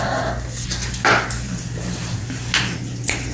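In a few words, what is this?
finger snap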